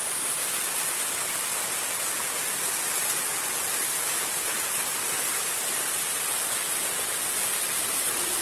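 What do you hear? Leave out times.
Swollen rainy-season floodwater rushing and churning through white-water rapids, a steady, unbroken rush of water.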